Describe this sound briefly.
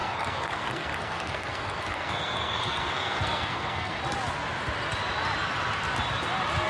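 Busy volleyball tournament hall: a din of many voices, with volleyballs being struck and bouncing on the courts and several short whistle blasts.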